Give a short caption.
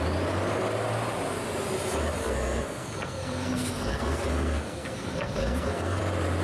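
Tatra trial truck's diesel engine revving hard under heavy load as it climbs out of a dirt mound, the engine note swelling and dropping several times.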